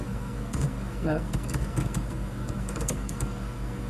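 Computer keyboard typing: a single key click, then a quicker run of clicks as a row of dotted-line periods is typed.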